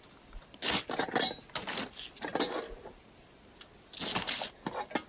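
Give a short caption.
Scattered light clicks and crinkly rustles from handling small cook-kit gear: MSR folding utensils being folded and a Dyneema (DCF) stuff sack rustling.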